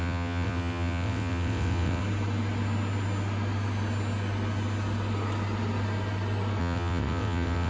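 Steady electrical hum of workshop machinery idling, with an even fan-like hiss over it; no welding arc is heard.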